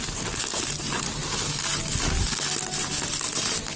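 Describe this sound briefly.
Bubble-wrap and taped plastic parcel packaging crinkling and tearing as it is slit with a box cutter and pulled open by hand: a dense rustle full of sharp crackles.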